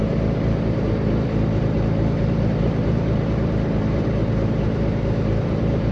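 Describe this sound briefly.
Beechcraft S35 Bonanza's six-cylinder piston engine running steadily at low power, heard from inside the cockpit, with the propeller turning slowly while the plane waits on the runway before the takeoff roll.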